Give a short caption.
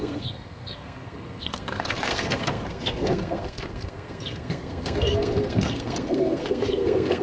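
Domestic pigeons cooing.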